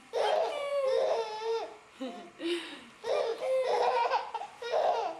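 A baby laughing in several bouts, each a string of high-pitched laughs with short pauses between them.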